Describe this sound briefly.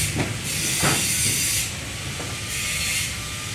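Steady background hiss with a low hum beneath it, and a few faint short clicks.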